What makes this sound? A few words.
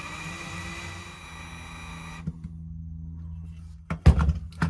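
toy truck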